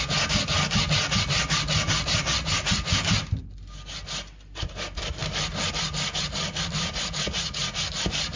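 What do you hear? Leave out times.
Hand sanding the rusty metal canister of a vintage hand-crank ice cream maker with sandpaper to take off the rust: quick, steady back-and-forth scratchy strokes.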